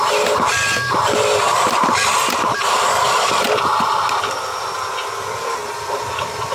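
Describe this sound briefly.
Electric drive motor and gearbox of a radio-controlled toy dump truck whining steadily as it drives over dirt, with scattered clicks of tyres on pebbles.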